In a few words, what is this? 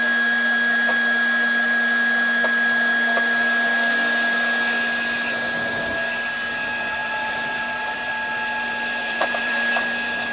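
bandsaw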